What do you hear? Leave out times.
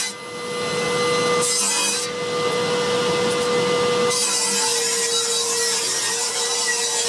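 Table saw running with a steady whine as its blade rips a painted wooden board lengthwise.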